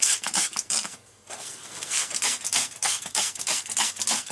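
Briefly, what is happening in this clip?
Fresh silicone caulk along a sink rim being worked with water.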